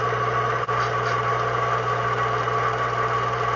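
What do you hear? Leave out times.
A model diesel locomotive's sound decoder.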